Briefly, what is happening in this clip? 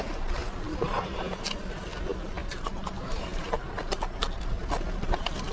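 Close-up mouth sounds of eating a steamed bun and raw red chili peppers: chewing and crunching with many sharp wet clicks and smacks, over a steady low hum.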